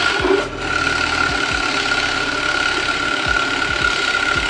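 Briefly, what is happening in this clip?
Benchtop drill press boring a 35 mm Forstner bit through an oak board: a steady motor whine under the rasping of the bit cutting wood.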